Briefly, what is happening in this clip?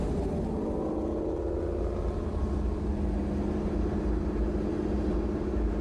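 Freight train cars rolling past close by: a steady, heavy rumble and clatter of steel wheels on rail.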